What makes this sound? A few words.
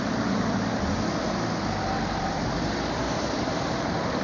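road traffic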